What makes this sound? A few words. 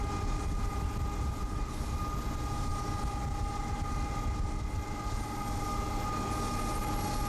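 train horn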